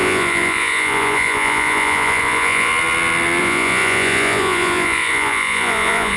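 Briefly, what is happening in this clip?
Small open-wheel formula race car's engine, heard close from on board, revving up and down repeatedly as the driver accelerates and lifts off.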